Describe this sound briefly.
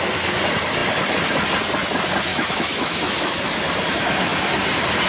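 Freight train's covered hopper cars rolling past close by: a steady rumble and clatter of steel wheels over the rails.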